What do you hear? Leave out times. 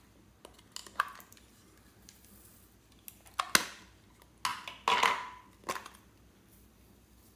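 Small hard plastic toy containers being handled and opened.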